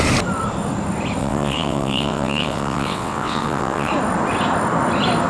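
Wind noise on the microphone, cut off abruptly under half a second in; then a quiet evening background with a run of short, high animal chirps repeating about two or three times a second.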